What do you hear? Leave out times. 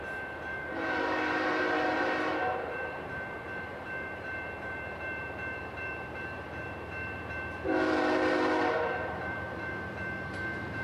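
Approaching Norfolk Southern freight locomotive sounding its horn in a series of blasts.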